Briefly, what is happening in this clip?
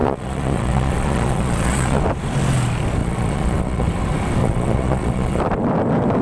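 Honda motorcycle's small single-cylinder engine running steadily while the bike rides along, with road noise throughout.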